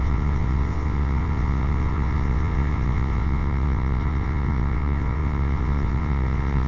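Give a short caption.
Heavy diesel engine of earthmoving machinery running steadily under load.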